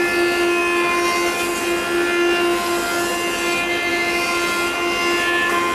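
A jointer running with a steady whine as a board is fed across its spinning cutterhead.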